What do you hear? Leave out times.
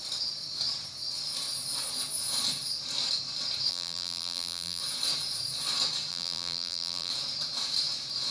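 Crickets chirping in a dense, steady chorus.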